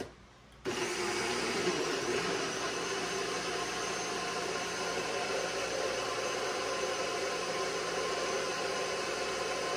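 Electric countertop blender running steadily for about ten seconds, puréeing whole tomatoes into chile de árbol already ground with garlic and onion, for a red salsa. It switches on with a click about half a second in and stops just before the end.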